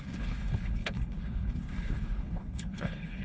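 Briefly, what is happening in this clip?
Steady low rumble of a car cabin, with scattered small clicks and rustles of food and a paper takeout bag being handled while eating.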